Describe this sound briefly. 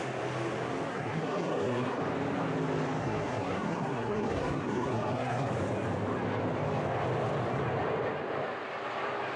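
A field of IMCA Modified dirt-track race cars with V8 engines running hard around the track. Their engines rise and fall in pitch as the cars pass one after another, and the sound is loud and continuous.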